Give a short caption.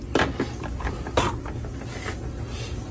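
Scattered clicks and knocks of small plastic and metal saw parts being handled and set down on a workbench.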